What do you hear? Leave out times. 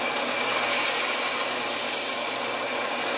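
Upright belt sander running with a steady motor whine while a recoil pad and wooden gunstock are ground against the belt.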